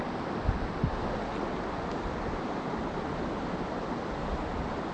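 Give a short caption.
Steady rush of river water running over rocks.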